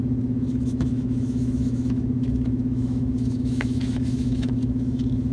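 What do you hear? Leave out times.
A steady low hum throughout, with a few faint taps and rustles as construction-paper pieces are handled and pressed down with a glue stick.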